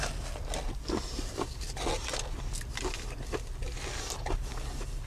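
A person biting into and chewing a meat pie, its pastry crunching in a string of short, sharp crackles. The pastry is crisp and crunchy.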